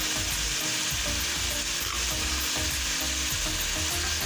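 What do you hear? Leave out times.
Onion-tomato masala sizzling in hot oil in a metal pan while a steel spoon stirs and scrapes it, with occasional sharp clicks of the spoon against the pan.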